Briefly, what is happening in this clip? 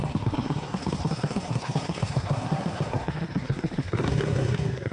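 A homemade mini bike's small gas engine revving and pulling away, its pitch rising and falling.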